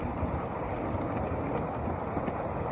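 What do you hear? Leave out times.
Cars of a 7.5-inch gauge live steam ride-on train rolling along the track, heard from aboard. The wheels make a steady rumble with scattered light clicks.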